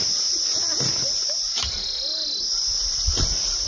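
Grass being cut by hand, with rustling and two sharp cutting strokes about two and three and a half seconds in, under a steady high chirring of insects.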